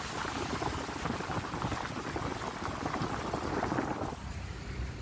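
Heavy rain pattering densely around a moving vehicle, with its engine running low underneath; the crackling patter thins out abruptly about four seconds in.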